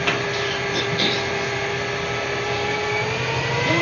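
Tour boat's motor running with a steady hum, holding an even pitch, with a couple of faint clicks in the first second or so.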